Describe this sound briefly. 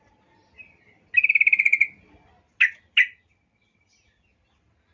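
Female yellow-vented bulbul calling for a male.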